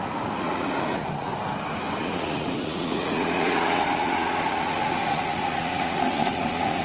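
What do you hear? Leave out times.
Airbus A330neo's Rolls-Royce Trent 7000 jet engines running at low power on the ground: a steady rumble under a high engine whine.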